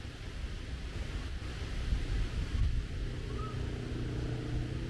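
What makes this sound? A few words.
wind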